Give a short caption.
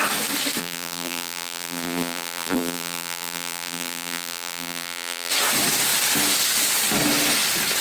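Chopped tomatoes and green chillies sizzling in hot ghee in a stainless-steel wok, with a steady hiss.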